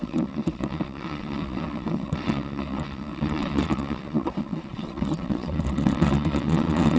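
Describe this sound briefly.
Snowboard sliding down a snow slope, its base rumbling and scraping over the snow, heard close up from the board's nose, with wind on the microphone.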